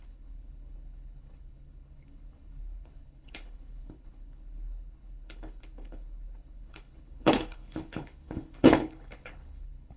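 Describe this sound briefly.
Small clicks and taps of pliers working the metal links of a beaded costume-jewellery necklace, with beads and links knocking together.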